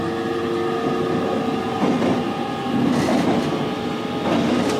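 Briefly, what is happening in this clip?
Electric train running, heard from inside the front car.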